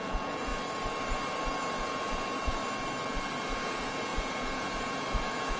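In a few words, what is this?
helicopter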